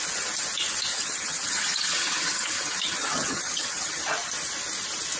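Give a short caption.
Akara (bean-paste fritters) deep-frying in hot oil: a steady sizzle with small crackles and pops throughout.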